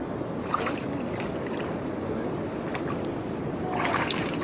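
Hands digging through wet sand and shell grit in shallow seawater: small sloshes and splashes with a few sharp scrapes, and a louder splash about four seconds in, over a steady rushing background noise.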